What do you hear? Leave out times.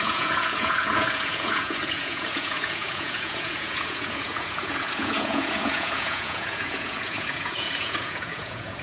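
Crane Plumbing Galaxy toilet being flushed.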